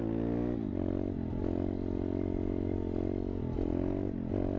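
2019 Thumpstar 140cc pit bike's single-cylinder four-stroke engine under way. The revs fall over the first second, then hold steady with brief dips as the throttle is worked to keep a wheelie up.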